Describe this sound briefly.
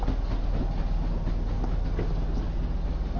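Nagoya Municipal Subway 3000 series electric train running with a steady low rumble.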